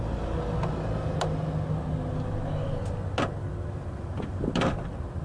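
A few sharp clicks and taps of a screwdriver and small hand tools against the throttle body and TPS mounting screws, with a double click the loudest, over a steady low hum.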